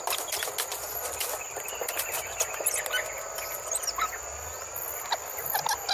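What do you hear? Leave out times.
Outdoor forest ambience: a steady high-pitched insect drone, with birds chirping and scattered knocks and clicks.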